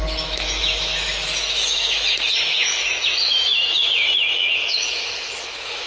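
A run of high chirping, warbling sounds with two sharp clicks, cutting off suddenly about five and a half seconds in.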